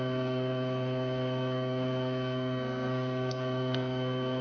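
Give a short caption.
Benchtop disc sander running with a steady motor hum and the hiss of a wooden pen blank held against the spinning sanding disc.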